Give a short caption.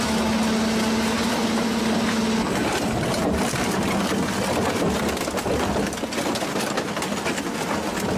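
A machine running with a steady, rapid mechanical rattle and a low hum underneath.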